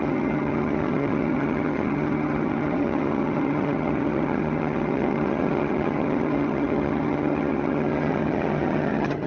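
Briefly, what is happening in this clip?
Sany concrete pump running, its engine and hydraulic system giving a steady drone whose pitch shifts now and then. A few knocks come through.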